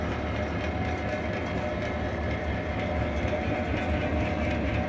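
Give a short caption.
PRIME-200 flat-die pellet mill with an 11 kW motor running steadily under load, pressing MDF dust into pellets.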